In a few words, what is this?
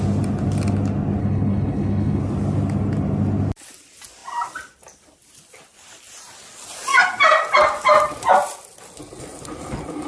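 poultry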